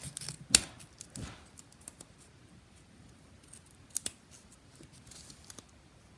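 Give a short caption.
Scissors cutting through several layers of folded paper.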